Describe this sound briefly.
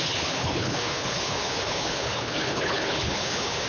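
Plastic hand citrus press being pressed and twisted down onto a lime half on its reamer.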